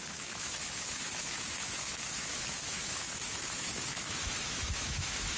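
Light drizzle pattering on a Dyneema fiber tarp: a steady, dense hiss of fine drops, with a few low thumps about four and a half seconds in.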